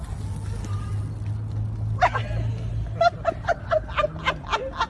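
A person laughing hard in quick, high-pitched bursts, about four a second, beginning about two seconds in; before that only a low steady hum.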